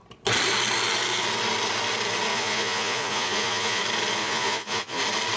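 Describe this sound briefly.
Small bullet-style personal blender running loudly, grinding mint leaves, green chilies, tamarind and spices into a fine wet paste.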